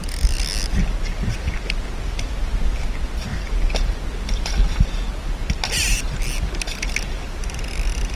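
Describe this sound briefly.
Low rumble of wind on the microphone, with scattered small clicks and several short rasps from a fishing rod, reel and line being handled on a kayak.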